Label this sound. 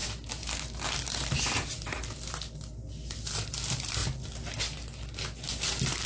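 plastic packaging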